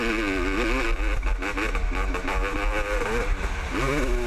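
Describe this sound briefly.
A 1996 Honda CR500, a 500cc single-cylinder two-stroke motocross bike, racing with a helmet-mounted microphone. The engine revs rise and fall over and over as the throttle opens and shuts through the corners and straights. Heavy wind rumble runs underneath throughout.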